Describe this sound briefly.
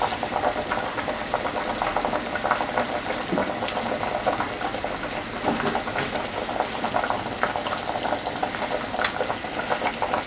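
A pot bubbling steadily on the stove, a continuous fine crackle, with a few soft knocks of hands handling food and a bowl on the cutting board.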